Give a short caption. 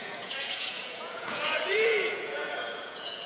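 Basketball being dribbled on a hardwood gym floor.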